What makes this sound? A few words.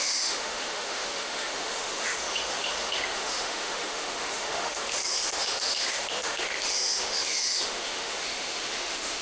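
jay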